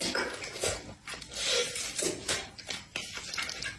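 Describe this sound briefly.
Close-miked eating sounds: a mouthful of soft, cream-filled snow skin mochi being chewed, over irregular crinkles and light clicks from its plastic liner and tray being handled.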